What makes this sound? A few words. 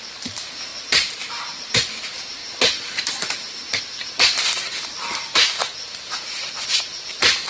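cracks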